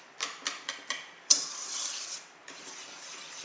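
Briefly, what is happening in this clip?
Wire whisk beating a thick batter in a stainless steel mixing bowl, making a steady scraping, stirring sound.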